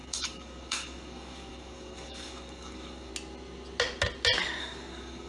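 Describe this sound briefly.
Metal measuring spoons clicking against each other and against the rim of a plastic blender jar as tomato paste is scraped in. The clicks are sharp and irregular.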